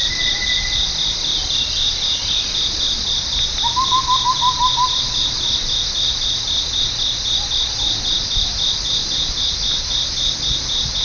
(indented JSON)
{
  "title": "中路坑, 埔里鎮桃米里 - Bird calls",
  "date": "2015-06-14 06:58:00",
  "description": "Early morning, Bird calls, Croak sounds, Dog chirping",
  "latitude": "23.95",
  "longitude": "120.92",
  "altitude": "525",
  "timezone": "Asia/Taipei"
}